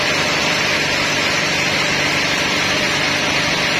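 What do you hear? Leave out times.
Large band sawmill running and cutting through a teak log: a steady hiss of the blade in the wood over the machine's constant hum.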